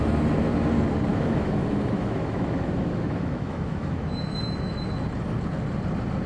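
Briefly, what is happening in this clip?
Interior of a 1999 Nova Bus RTS transit bus from the rear seats, its Cummins ISC inline-six diesel running as the bus drives.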